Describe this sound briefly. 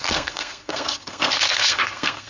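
Cardboard mailer box being opened and its contents handled: irregular rustling and crinkling of the packaging.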